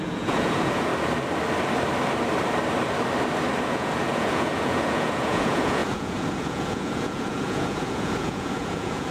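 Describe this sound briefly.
Cockpit noise of a Cessna Citation Encore's twin turbofan jet taking off.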